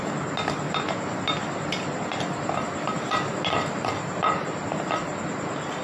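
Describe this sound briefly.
Spoon scraping chopped coriander off a plate into a glass bowl: a run of light clinks and taps of the spoon on the plate and bowl.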